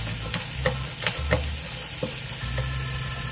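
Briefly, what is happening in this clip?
Sausage frying in a pan: a steady sizzle with scattered short crackles of spitting grease.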